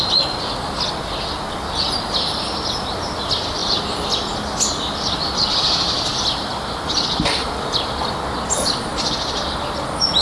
вулиця Шмідта, місто Костянтинівка, Donetsk Oblast, Украина - Птицы среди руин
Щебет птиц в поросших кустами остатках зданий
Звук:
Zoom H2n
Donetsk Oblast, Ukraine, October 2018